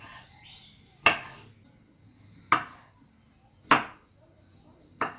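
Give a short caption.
Kitchen knife chopping strawberries on a wooden cutting board.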